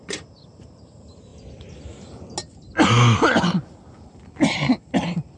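A man's voice in short unworded bursts: one loud bout about two and a half seconds in and two shorter ones near the end.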